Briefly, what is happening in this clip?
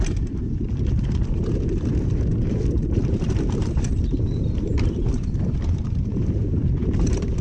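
Mountain bike ridden down a rough singletrack trail: a steady low rumble of tyres and wind buffeting the camera microphone, with frequent irregular clicks and clatters from the bike jolting over rough ground.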